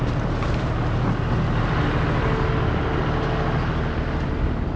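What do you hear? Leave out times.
John Deere 5065E tractor's diesel engine running with a steady low hum as it tows a harvest trailer slowly through the field.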